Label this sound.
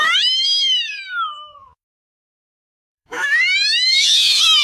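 cat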